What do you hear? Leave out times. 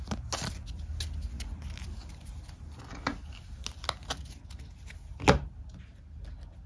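Cardboard game cards being handled and laid down on a cardboard game board: scattered light clicks and slides.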